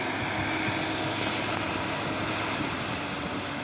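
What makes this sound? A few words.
excavator engine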